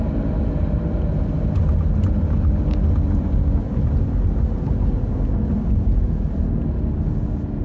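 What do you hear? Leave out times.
Low rumble of road and engine noise heard from inside a moving car's cabin, slowly growing quieter.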